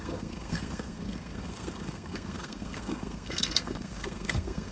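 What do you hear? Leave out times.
A domestic cat purring quietly and steadily.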